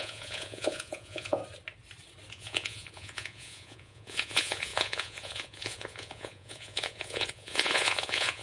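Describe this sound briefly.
Homemade paper mystery bag crinkling and rustling in the hands as it is handled and opened, in irregular bursts of crackle with short pauses between.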